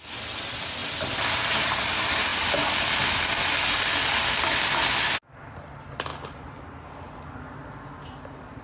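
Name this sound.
frying food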